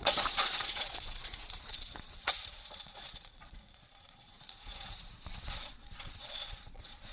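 Hula hoop being spun around the body: an uneven swishing, with a sharp click about two seconds in and a brief lull about halfway.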